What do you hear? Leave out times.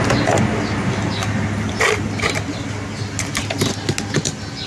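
Light clicks and taps of multimeter test probes and wire ends being handled during a continuity check, over a low steady hum.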